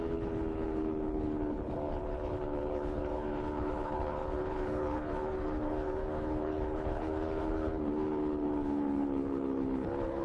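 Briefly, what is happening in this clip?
Motorcycle engine pulling under acceleration.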